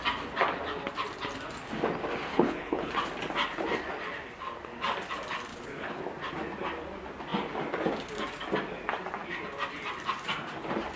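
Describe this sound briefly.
A small dog whimpering and yipping again and again while play-fighting with a cat.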